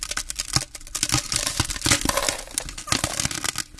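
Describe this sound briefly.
Ice cracking: an irregular run of sharp cracks and crackling snaps, coming in clusters with a few short quieter pauses.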